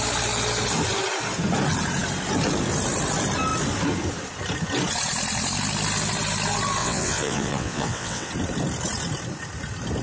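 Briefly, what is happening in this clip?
Terex backhoe loader's diesel engine running, revving up and easing off several times as it scoops soil and raises the loaded front bucket to tip it into a tractor trolley.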